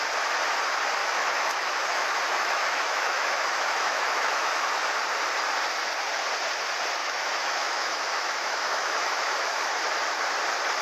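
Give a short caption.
Mountain stream rushing over rocks in shallow rapids: a steady, even rush of water.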